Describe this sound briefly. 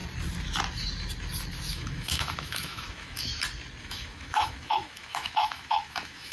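Light clicks and taps of hard plastic toy pieces being handled.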